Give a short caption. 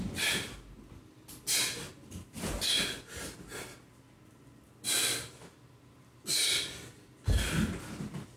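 A man breathing hard from exertion.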